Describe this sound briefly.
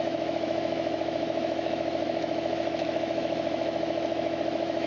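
Tracked mini loader running at a steady speed: a continuous engine drone with a steady whine that does not change.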